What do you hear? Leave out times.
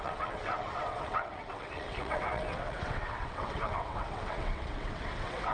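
Heavy tropical rain with wind buffeting the microphone.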